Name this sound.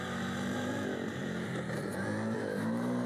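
ATV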